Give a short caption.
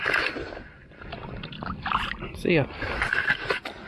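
Scattered knocks and water noises as a bass is let go over the side of a kayak.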